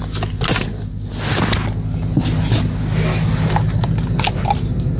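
Scattered small clicks, rattles and rustles of a person getting out of a pickup truck's cab and stepping onto grass, with a phone being handled. A low steady hum runs underneath.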